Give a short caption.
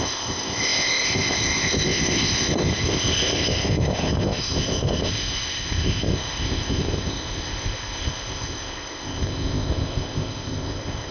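Great Western Railway Intercity Express Train running slowly round a tight curve into the platform.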